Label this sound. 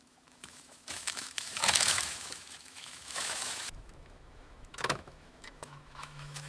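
hand saw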